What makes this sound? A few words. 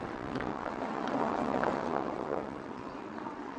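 car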